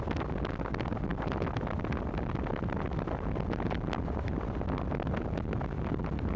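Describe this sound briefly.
Wind rushing and buffeting against the microphone from a moving car's window, over a steady rumble of road noise.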